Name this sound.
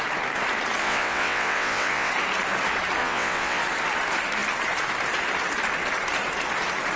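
audience applause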